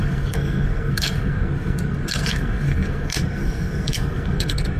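Scattered sharp clicks and taps of a screwdriver and a rewireable plug's plastic and metal parts being handled, the loudest about three seconds in, over a steady low hum.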